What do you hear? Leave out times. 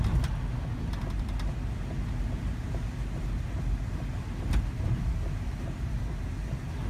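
Semi-truck tractor running without a trailer on a wet highway, heard from inside the cab: a steady low diesel engine drone mixed with road and tyre noise.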